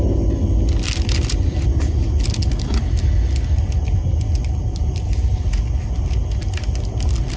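Low steady rumble, with crisp paper rustling and a few light clicks as a paper doughnut wrapper is handled on a plate and a fork cuts into the doughnut.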